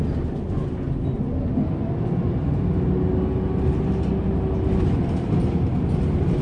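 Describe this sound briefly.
Bus engine and drivetrain heard from inside the passenger cabin.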